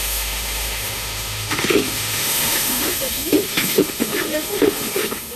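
Ground spices in hot oil sizzling in an aluminium cooking pot, with a little water just added so the spices don't burn. From about one and a half seconds in, a metal spatula stirs the spice paste, scraping against the pot in short irregular strokes.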